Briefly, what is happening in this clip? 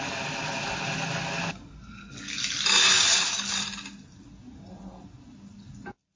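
Water running and being poured in a kitchen, in several short cut-together stretches.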